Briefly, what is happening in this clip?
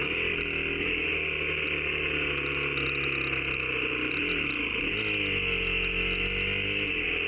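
Honda CRF250R's single-cylinder four-stroke engine revving up and down over and over as the throttle is opened and closed while riding rough ground, with a steady hiss over it.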